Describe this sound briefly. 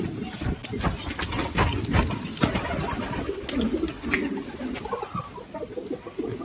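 Pouter pigeons cooing low and repeatedly, with scattered faint clicks of movement among them.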